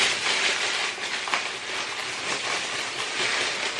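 Thin clear plastic produce bag crinkling and rustling as it is handled and pulled open.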